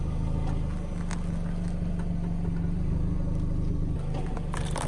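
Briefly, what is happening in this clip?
A car engine running with a steady low drone, its pitch rising and falling briefly a few times. Over it come several short bursts of crackling and crunching as the car's tyre rolls over small hard candies and plastic strips of candy beads and crushes them.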